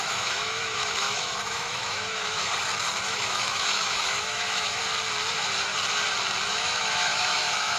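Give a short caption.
HSP Pangolin RC rock crawler's electric motor and geared drivetrain running steadily as it crawls through wet mud and over rocks, with mechanical grinding and clicking from the gears.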